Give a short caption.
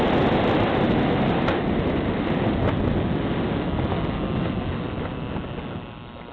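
Rushing airflow noise on a Grunau Baby glider's onboard camera during the landing approach.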